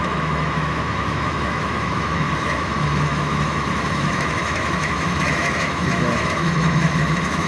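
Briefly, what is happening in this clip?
Metal lathe switched on and running steadily with a constant whine, a freshly sharpened twist drill in the tailstock chuck cutting into a spinning steel bar. The drill is cutting evenly, taking equal turnings off both sides.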